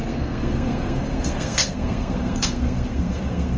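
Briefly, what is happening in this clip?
Cutlery and hands clinking now and then against plates, a bucket and food containers during a meal, scattered single clicks with a few quick clusters, over a steady low hum.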